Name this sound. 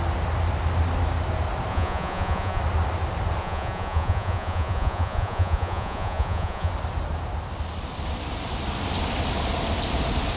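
insects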